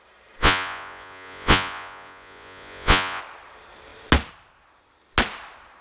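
Ruger Mark III .22 LR semi-automatic pistol firing five shots at an irregular pace, roughly one a second, each crack followed by a short fading echo.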